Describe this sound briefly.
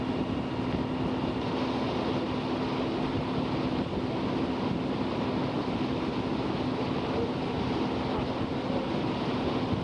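Tour boat's engine running steadily under way, a constant low hum over a continuous rush of wind and water noise on the microphone.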